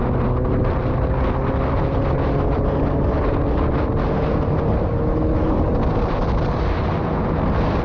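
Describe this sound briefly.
Motorcycle engine running under way, its pitch rising gradually as it pulls through the gears, under a steady rush of wind and road noise on the helmet-mounted camera's microphone.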